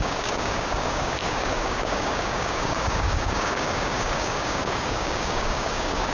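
Woodland ambience: a steady soft hiss with a few scattered light clicks, and a faint rapid high-pitched ticking for a second or two around the middle.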